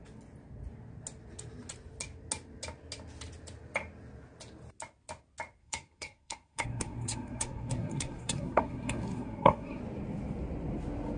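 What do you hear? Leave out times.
Stone pestle striking a flat grinding stone, cracking small snail shells with repeated sharp knocks.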